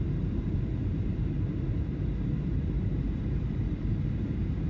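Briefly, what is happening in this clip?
Cabin noise inside a Boeing 737 airliner in flight: a steady low rumble of engines and airflow with a faint constant whine.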